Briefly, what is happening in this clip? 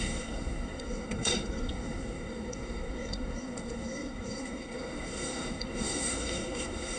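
A metal kitchen utensil knocking against cookware.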